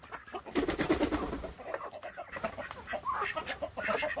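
A flock of chickens clucking and calling over one another, with ducks among them, and a brief low rumble about a second in.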